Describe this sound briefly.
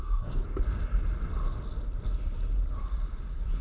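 Wind buffeting the microphone of an action camera held just above rough sea, giving a deep steady rumble, mixed with choppy waves splashing and sloshing around a stand-up paddleboard.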